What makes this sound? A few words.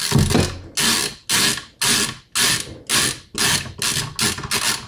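screwdriver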